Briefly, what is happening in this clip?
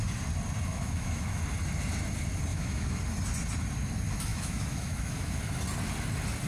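Freight cars rolling slowly past on the rails in a steady low rumble.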